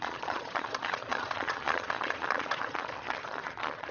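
Audience clapping, with many quick hand claps close together, thinning out near the end.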